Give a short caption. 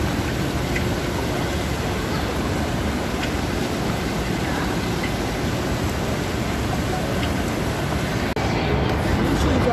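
Steady rush of water from a pond's waterfall and spray.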